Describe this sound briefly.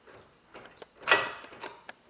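Scattered sharp metal knocks and clanks from hand-working a steel flat bar.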